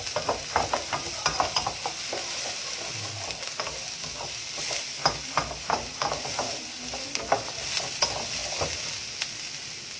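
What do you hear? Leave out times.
Sliced shallots and garlic sizzling in hot oil in a wok, with a steady hiss.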